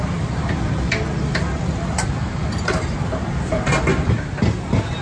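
Stainless steel cookware clinking at a noodle cooker: light metal taps and clicks, then near the end a run of sharp knocks, about three a second, over a steady low hum.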